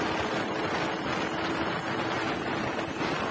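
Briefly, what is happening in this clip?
Yamaha RX-King two-stroke single-cylinder engine with its stock catalytic-converter muffler, under way.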